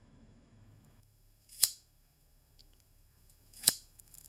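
Cigarette lighter struck twice, two sharp clicks about two seconds apart, with a faint hiss after the second as it lights.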